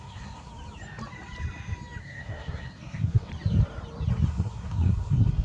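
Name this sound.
chicken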